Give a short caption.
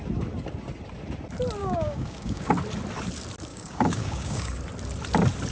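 Wind buffeting the microphone over splashing water from a moving pedal boat.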